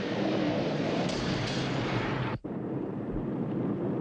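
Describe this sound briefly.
Roar of ICBMs lifting off: a loud, continuous rushing rumble.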